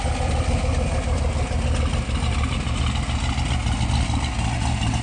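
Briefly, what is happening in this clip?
A 454 cubic-inch V8 with tri-power carburettors idling steadily.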